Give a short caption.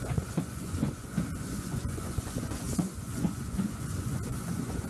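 GWR Small Prairie tank steam locomotive no. 5542 running along the line: wheels clicking irregularly over the track within a steady rushing noise, with a faint steady tone through it.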